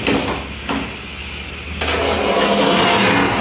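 Esmaltec Ágata gas stove being shut down: a faint click about half a second in as the oven knob is turned off, then rubbing and scraping that grows louder over the last two seconds as the oven door is swung shut.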